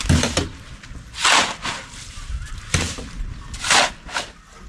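Steel shovel scraping up wet mortar and tipping it into a wheelbarrow, four scoops about a second apart.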